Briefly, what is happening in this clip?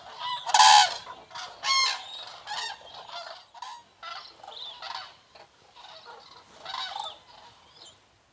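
A flock of common cranes calling.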